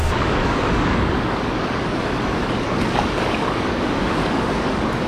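A low steady hum cuts off under half a second in. After that comes a steady rush of outdoor noise: wind buffeting the microphone over fast-moving river water.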